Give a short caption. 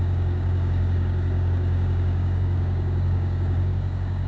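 Caterpillar 416D backhoe loader's four-cylinder diesel engine running steadily while the backhoe boom and bucket are worked hydraulically.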